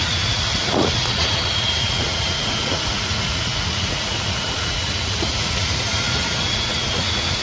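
Honda ST1300 Pan European motorcycle ridden at a steady 40–50 km/h: its V4 engine running under light throttle, mixed with steady wind and road noise and a faint high whine.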